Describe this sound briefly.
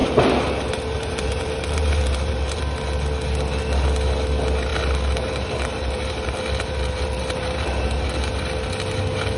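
Stick (SMAW) welding arc crackling steadily as a 2.6 mm LB-52-18 low-hydrogen electrode burns on a vertical 3G fill pass at about 100–120 amps.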